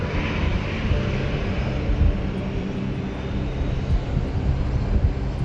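Dash 8 turboprop airliner departing, its engines and propellers running with a steady hum and low tones.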